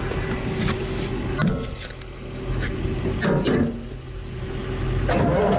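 John Deere 850 dozer's diesel engine beginning to crank over on the starter about four and a half seconds in, a wavering, uneven churning sound, after a couple of sharp metallic clunks. Another engine idles steadily underneath.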